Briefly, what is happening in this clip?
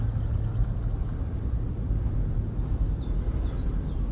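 Outdoor ambience of low, steady wind rumble on the microphone, with faint bird chirps.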